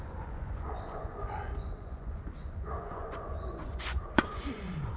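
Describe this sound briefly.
Tennis ball being hit and bouncing during play.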